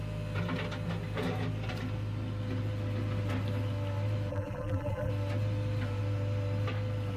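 JCB 3DX backhoe loader's diesel engine running steadily under hydraulic load, heard from inside the cab. Scattered sharp clicks and knocks from the working backhoe arm and bucket come through over the engine every second or so.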